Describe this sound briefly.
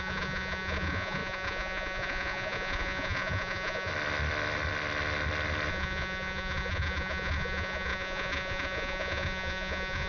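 Paramotor engine running steadily in flight, a constant drone that does not change, with wind noise buffeting the microphone.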